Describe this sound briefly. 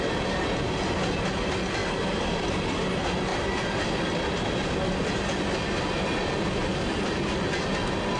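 Coal gondolas of a BNSF unit coal train rolling past at steady speed. Their steel wheels make a loud, unbroken rumble on the rails, with faint steady ringing tones mixed in.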